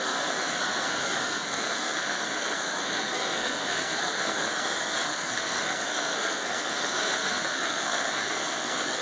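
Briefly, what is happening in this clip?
Gentle sea waves washing in over sandy shallows.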